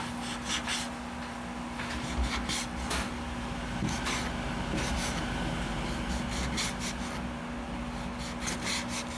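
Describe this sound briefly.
Kitchen knife chopping marinated pork on a wooden cutting board: irregular knocks of the blade striking the board, in short runs, over a steady low hum.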